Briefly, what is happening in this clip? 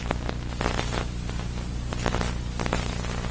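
Steady electrical hum under crackling static and hiss, with no crowd or commentary: the soundtrack has dropped out.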